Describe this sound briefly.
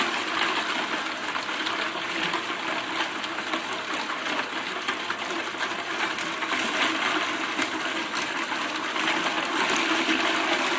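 Industrial electric meat and bone grinder running, grinding raw chicken and fish with their bones: a steady motor hum under rough grinding noise.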